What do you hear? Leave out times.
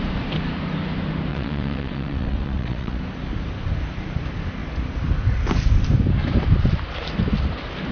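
Outdoor walking ambience: irregular low thumps of footsteps and handling on a body-worn camera over a steady low mechanical hum, with light wind on the microphone.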